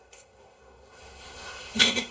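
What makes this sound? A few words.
metal kitchenware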